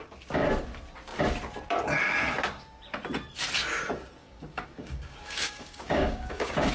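Irregular metal knocks and clunks of a lug wrench working on the wheel bolts of a car's front wheel, the bolts being given a final hard tightening. The bolts are already tight.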